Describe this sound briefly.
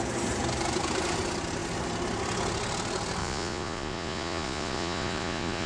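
Two Class 37 diesel-electric locomotives, English Electric V12 engines under power, running past with a loaded scrap train, with the wagon wheels rolling over the rails.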